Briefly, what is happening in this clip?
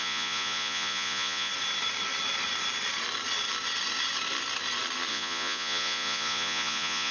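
Die grinder running steadily with a high whine, its ball-shaped cutter grinding away aluminum to shape the exhaust port of a big-block Chevy cylinder head.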